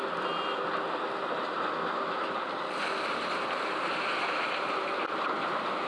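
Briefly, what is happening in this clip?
A Doosan DX380LC excavator's diesel engine working alongside a running Terex Finlay J-1170 jaw crusher, a steady heavy-machinery din as the bucket dumps rock into the crusher and swings back.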